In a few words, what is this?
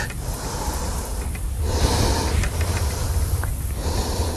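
breathing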